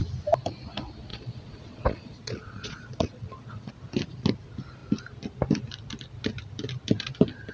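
Plastic Schleich toy horse's hooves tapped on concrete: an irregular run of light clicks, several a second, imitating hoofbeats.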